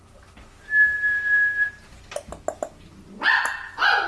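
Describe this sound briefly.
A six-week-old puppy yapping and whining in several bouts.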